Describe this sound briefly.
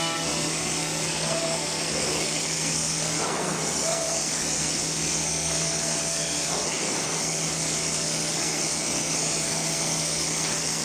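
Bacci Master five-axis CNC router spindle machining the edge of a wooden chair seat: a steady, loud cutting hiss over a constant low hum, with a few brief tones coming and going as the head moves.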